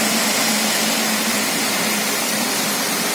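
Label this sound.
rain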